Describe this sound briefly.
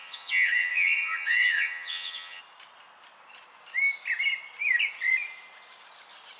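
Several songbirds singing and chirping over a steady soft hiss.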